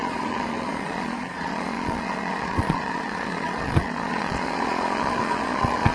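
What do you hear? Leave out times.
Honda CRF300L Rally's single-cylinder four-stroke engine running under changing throttle while being ridden.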